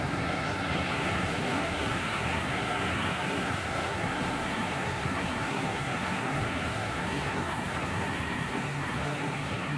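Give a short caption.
Tracked rice combine harvester running steadily while cutting: the diesel engine and threshing machinery make a constant low note with a steady whine above it.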